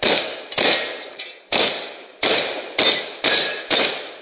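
A shotgun fired about seven times in quick succession, roughly one shot every half second to second, each shot ringing out briefly; the string ends about three and a half seconds in.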